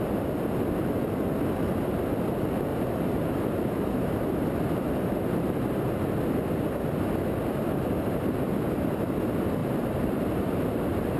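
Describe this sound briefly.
Cessna 172R's four-cylinder Lycoming engine and propeller running steadily in flight, a loud, unchanging drone mixed with rushing air.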